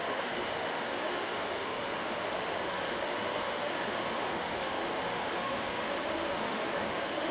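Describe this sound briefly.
LL-302 robot vacuum cleaner running across a tiled floor: the steady whir of its suction fan and brushes, with a faint low hum and no change in level.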